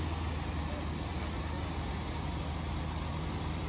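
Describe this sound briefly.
Single-engine Cessna's piston engine and propeller droning steadily, heard from inside the cockpit in flight.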